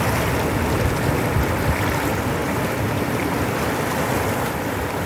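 Sea water washing and surging around shoreline rocks: a steady rush of surf.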